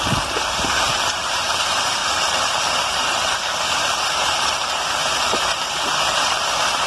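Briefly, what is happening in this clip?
Ivy gourd and potato pieces sizzling steadily as they fry in oil in a wok, with a few faint taps of a steel spatula.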